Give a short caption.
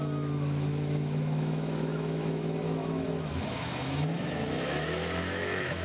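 Dodge pickup truck's engine revving hard as it drives through a mud bog pit, its pitch rising and falling repeatedly with the throttle.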